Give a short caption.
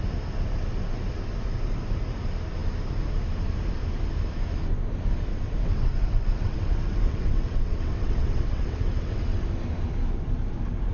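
Bus engine and road noise heard from inside the cabin of a moving TNSTC bus at highway speed, a steady low drone.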